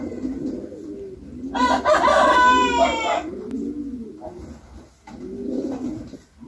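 Domestic pigeons cooing, a string of low rising-and-falling coos one after another. About one and a half seconds in, a louder, higher-pitched call lasting under two seconds rises over the cooing.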